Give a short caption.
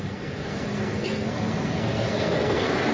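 A motor vehicle's engine running close by and growing louder.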